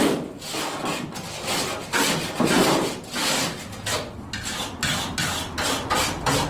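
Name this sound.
hand scraping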